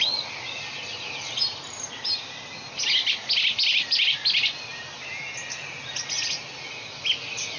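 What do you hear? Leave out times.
Small birds chirping and calling: short high chirps and quick trills.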